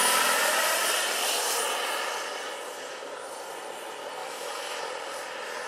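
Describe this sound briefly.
Small gas-turbine engine and rotor of a large radio-controlled Eurocopter EC-120 B Colibri scale helicopter in flight.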